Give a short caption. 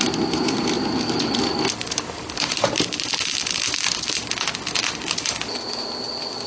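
Wood-fired Bizen kiln burning hard: a steady low roar from the firebox with constant crackling of the wood, the kiln's 'cry' that shows it has reached firing temperature.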